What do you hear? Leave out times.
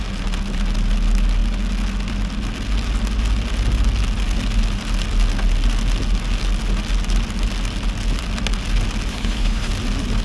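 Heavy rain falling on a moving car.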